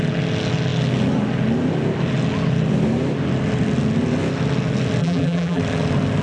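Big-tyred mud truck's engine running hard through a mud hole, revving up in several short rising surges.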